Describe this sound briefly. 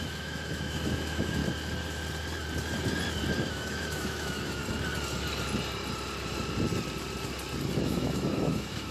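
Vehicle engine running steadily while climbing a slippery, muddy dirt road.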